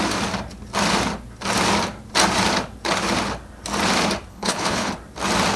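A row of meshed 3D-printed plastic helical gear cups, each spinning on a 608ZZ skateboard bearing, turned by hand from one end. The gear teeth run against each other in about eight short bursts of noise, one for each twist of the hand.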